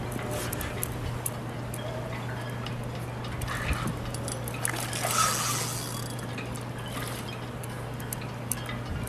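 A hooked king salmon splashing and thrashing at the water's surface while being played on a rod, with one louder splash about halfway through. A steady low hum runs underneath.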